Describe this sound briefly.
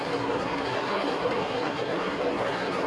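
Engines of a pack of wingless open-wheel dirt-track race cars running hard together, loud and steady, their pitches wavering up and down as the cars go through the turns.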